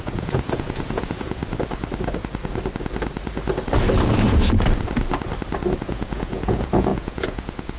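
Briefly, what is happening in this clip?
Scattered clicks, taps and knocks of hands working on a car's plastic interior trim and light fittings.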